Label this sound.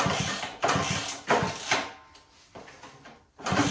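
motorcycle engine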